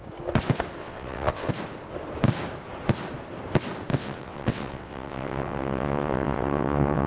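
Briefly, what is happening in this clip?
Aerial firework shells bursting.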